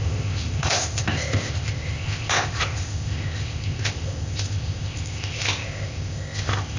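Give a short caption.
Raw fish steaks being handled and laid into a plastic container: soft handling noises and scattered light taps and clicks against the plastic.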